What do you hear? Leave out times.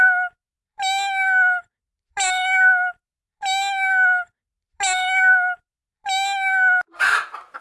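A run of different animal calls.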